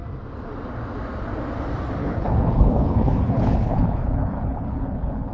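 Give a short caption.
Luxair Boeing 737 MAX's CFM LEAP-1B jet engines on the runway as the airliner rolls past.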